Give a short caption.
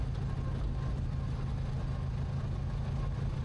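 Racing lawn mower's Briggs & Stratton twin-cylinder engine running steadily while the mower drives along, a loud, even low drone.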